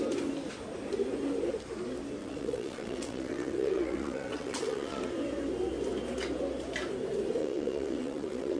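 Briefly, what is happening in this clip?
Several fancy pigeons cooing without a break, their calls overlapping, with scattered light clicks and taps among them.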